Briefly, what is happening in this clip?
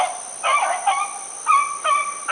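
A pack of rabbit hounds baying in chorus as they run a rabbit's trail, many voices overlapping.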